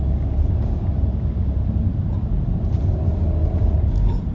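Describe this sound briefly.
Car driving, heard from inside the cabin.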